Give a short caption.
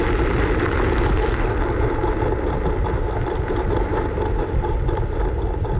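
Riding noise from a scooter: wind rushing over the action camera's microphone and steady road rumble from the wheels, with a constant thin whine.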